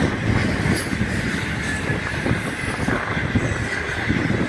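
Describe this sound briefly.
Container freight train wagons rolling past, with a steady rumble of wheels on rail. A continuous high wheel squeal runs over it, and scattered sharp clicks and clanks come from the wagons.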